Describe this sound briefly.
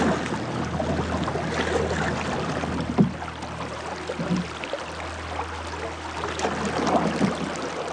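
Canoe paddle strokes splashing irregularly, with water sloshing and rushing along the hull, as a canoe is worked through shallow, rocky swift water.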